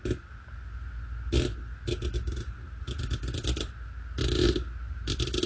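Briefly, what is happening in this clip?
Riflescope turret on a Primary Arms PLxC 1-8 being turned by hand, clicking through its detents: single clicks and short runs.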